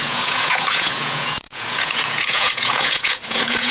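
A cardboard book mailer being torn open and handled: a run of scraping, tearing and crinkling cardboard with small clicks, broken by a brief gap about halfway.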